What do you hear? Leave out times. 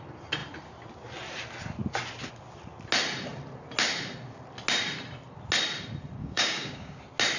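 Hand hammer striking the top tool of a guillotine-style tool guide that holds a hot steel billet. A few lighter taps.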